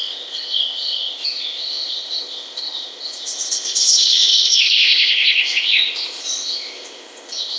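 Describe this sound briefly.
Birdsong.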